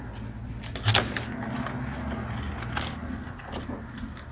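Gloved hands handling a wrapped CR2032 CMOS coin-cell battery on its wire lead with a small metal tool, making scattered small clicks and crackles, the sharpest about a second in.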